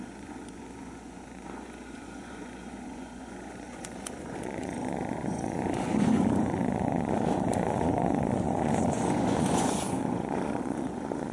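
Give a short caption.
Several young kittens purring together in a close huddle, a steady dense rumble.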